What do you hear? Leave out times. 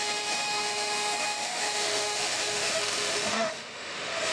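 Scotchman CPO 315 HFA-CNC automatic circular cold saw cutting metal tube with a 12.5-inch, 160-tooth blade at about 150 RPM, working through an automatic cycle of three cuts.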